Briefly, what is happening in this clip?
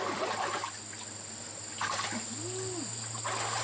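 Shallow muddy water splashing and sloshing irregularly as hands grope through it along the bottom.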